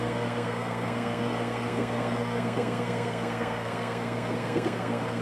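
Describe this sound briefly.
Motorbike engine running steadily while riding, a constant hum.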